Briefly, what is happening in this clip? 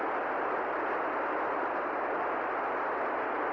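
Apollo air-to-ground radio loop: a low hum.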